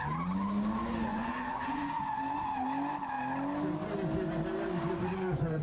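A drift car's engine revving hard, its pitch climbing and dropping with the throttle, while the tyres skid and squeal through a slide.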